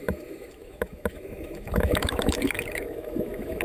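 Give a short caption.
Underwater sound of scuba divers in a pool, heard through a waterproof camera housing: a muffled steady hum with scattered clicks and the gurgle of regulator exhaust bubbles.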